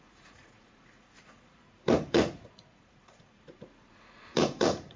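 Four sharp metal hammer blows in two quick pairs, struck on a punch held against the pins of a Bosch GDR18-Li impact driver's hammer mechanism housing to knock the pins out.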